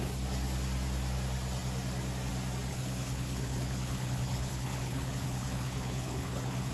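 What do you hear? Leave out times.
Carpet-cleaning extraction machine running steadily: a constant low machine hum under the rushing hiss of suction as the extraction wand is drawn over the wet carpet, with a few brief clicks.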